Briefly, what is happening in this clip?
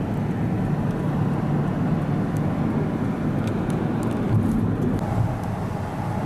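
Steady road noise inside a car driving on a highway, the tyre and engine rumble heard through the cabin.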